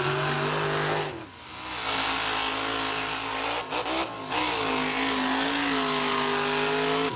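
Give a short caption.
Monster truck engines revving hard, their pitch climbing and falling as the throttle opens and closes.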